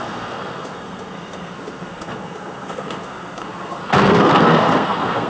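Thunder from a close lightning strike: a sudden loud crack about three and a half seconds in that rumbles away over the next second or two, heard from inside a parked vehicle over a steady background hiss.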